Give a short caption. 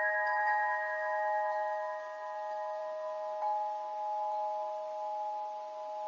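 Chimes ringing in a steady, sustained chord of several clear tones.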